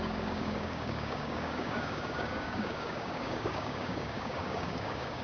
TaoMi River, 埔里鎮 Nantou County - Brook
Chicken sounds, Brook
Zoom H2n MS+ XY
12 August, 06:09